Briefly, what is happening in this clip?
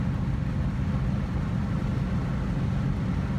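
A 1969 Pontiac GTO's V8 engine running steadily at speed with wind and tyre noise, heard from inside the cabin.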